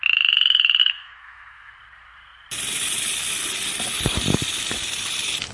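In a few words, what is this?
frog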